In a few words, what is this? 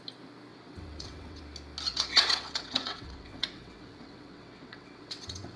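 cooking utensils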